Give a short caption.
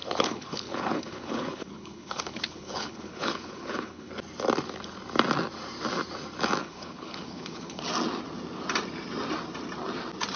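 Close-up crunching and chewing of hard, crumbly white chunks, with repeated bites and crackles, over a low steady hum.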